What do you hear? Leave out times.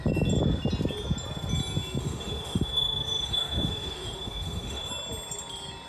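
Wind chimes hanging in a tree ringing, with many overlapping clear tones sounding and fading.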